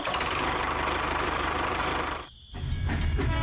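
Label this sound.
tractor engine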